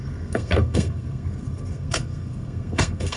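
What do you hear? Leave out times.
Light handling clicks and knocks at a desk as a brush pen is picked up and readied.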